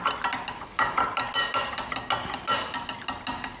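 Metal teaspoon clinking against the inside of a drinking glass as Milo powder is stirred briskly into water: rapid, uneven clinks, a few louder ones ringing briefly.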